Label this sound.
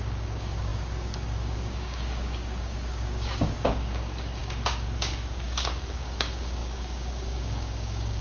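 food handling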